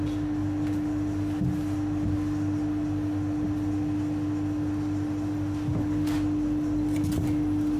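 A steady hum at a single pitch, with three light knocks from handling on the table.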